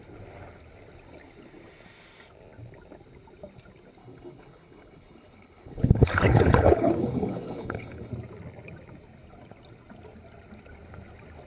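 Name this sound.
scuba bubbles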